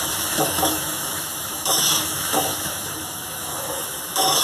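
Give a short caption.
A metal slotted spoon clinking and scraping against an iron kadhai as fried dal dumplings are lifted out of hot oil, a few separate knocks, over a faint steady sizzle of frying oil.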